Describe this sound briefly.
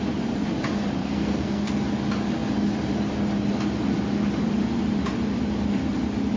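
Belt-driven masala pulverizer (spice grinding mill) running steadily while grinding spice to powder, a loud, even hum with scattered sharp ticks.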